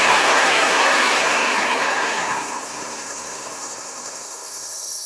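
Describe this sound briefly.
Two electric trains pass in turn on an electrified main line.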